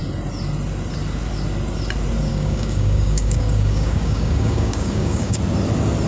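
A few sharp metallic strikes, two of them loudest, as an oil-hardened machete blade chops at a steel nail held in pliers on a wooden block, a test of the blade's hardness. Under them run a steady low hum and a quick row of small high chirps.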